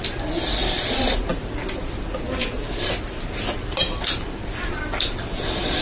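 Fingers mixing and scraping food on a steel plate while eating by hand, with a few sharp clicks and two stretches of rubbing, hissy scraping.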